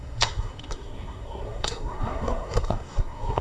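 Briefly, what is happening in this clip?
Close-miked eating: a person bites into a small chocolate-coated cube and chews it, with scattered sharp mouth clicks and wet smacks.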